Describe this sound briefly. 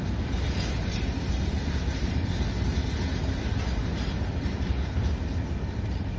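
Freight train of hopper wagons rolling past: a steady rumble of wheels on rail, with faint clicks as the wheels cross rail joints.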